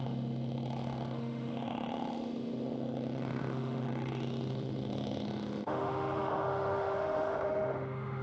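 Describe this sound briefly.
A steady low drone with a distorted, growling, voice-like sound rising and falling over it. This is the eerie, grating soundtrack of a found-footage horror clip.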